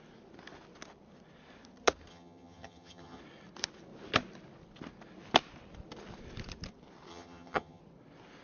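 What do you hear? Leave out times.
Frozen dead branches snapping as they are broken by hand: more than a dozen sharp cracks at irregular intervals.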